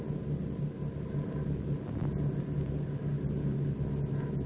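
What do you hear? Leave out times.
Steady drone of a twin-engine piston aircraft, growing gradually louder, on an old film soundtrack.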